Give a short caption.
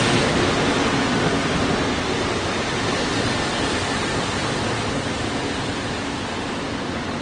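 Rubber-tyred Taipei Metro Wenhu Line train departing, its running noise a steady rush that fades slowly as the train pulls away.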